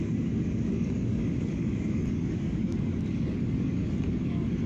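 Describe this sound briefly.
Steady airliner cabin noise on final approach: the low, even rumble of the engines and rushing air heard from inside the passenger cabin.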